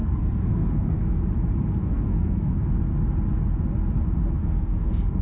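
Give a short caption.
Steady low rumble of a Boeing 737 airliner's jet engines and rushing air, heard inside the passenger cabin during final approach to landing.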